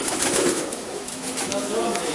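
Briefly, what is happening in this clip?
Domestic pigeons cooing over and over, low wavering calls, with scattered sharp clicks among them.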